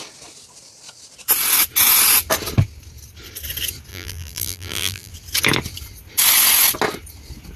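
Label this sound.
wire brush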